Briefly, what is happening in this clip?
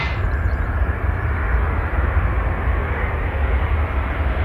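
Three airliner landings, cut one after another. A Boeing 767-400 rolls out after main-gear touchdown with a loud low rumble.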